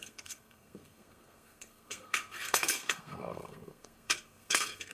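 Light metallic clinks and knocks as a telescope and its metal guidescope rings are picked up and handled, with two sharper knocks near the end.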